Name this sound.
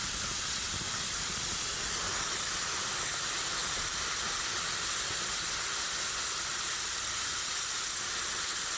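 firework wheel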